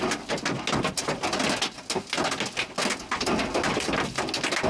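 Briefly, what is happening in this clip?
Hail and rain pelting the car's roof and windshield from inside the cabin: a dense, irregular clatter of many small impacts over a steady wash of rain noise.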